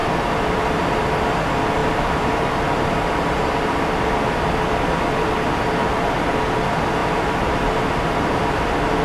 Standing in a server room listening to the fan noise.
Wuppertal, Germany, 1 August